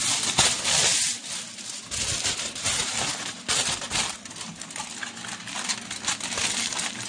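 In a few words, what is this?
aluminium foil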